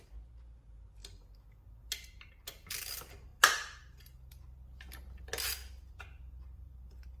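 Hand tools tightening the crankcase bolts of a Yamaha Zuma / Minarelli two-stroke engine case: scattered metallic clicks and taps, with one sharp knock about three and a half seconds in and another about five and a half seconds in.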